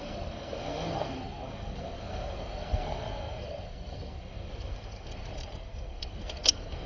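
Steady outdoor background noise of wind and surf on a climber's helmet-mounted camera. A dull knock comes about three seconds in, and a run of light clicks follows near the end, the sharpest just before it stops: climbing gear clinking on the harness as the climber moves.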